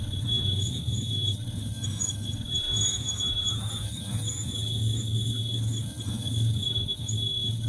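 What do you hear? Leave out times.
Insects droning one continuous high-pitched tone, with a low rumble underneath and a few faint clicks.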